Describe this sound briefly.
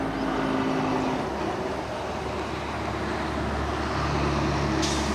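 Heavy truck engine running nearby.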